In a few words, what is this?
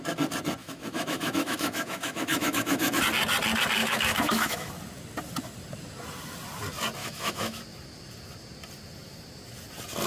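woodworking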